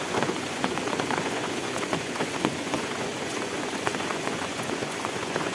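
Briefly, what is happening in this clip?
Steady rain falling: an even hiss made of many small, close-packed drop ticks.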